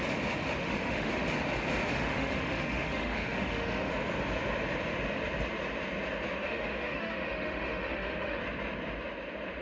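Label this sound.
freight train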